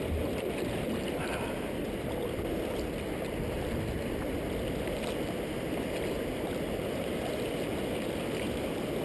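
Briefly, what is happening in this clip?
Kayak being paddled: steady swishing and lapping of river water against the hull as the paddle blade dips, with a few short knocks now and then.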